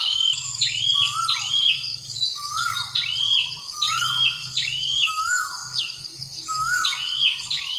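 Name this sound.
bird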